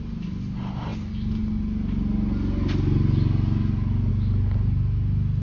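A motor vehicle engine running steadily, growing louder about three seconds in, with two light knocks.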